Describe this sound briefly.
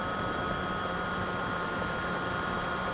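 Onboard sound of a model plane's motor and propeller.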